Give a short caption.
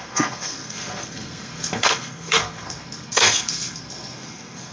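A dog's teeth and nose knocking against a glazed ceramic dog figurine: a few sharp clicks and clinks.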